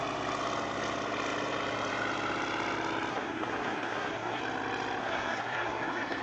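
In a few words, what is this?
floatplane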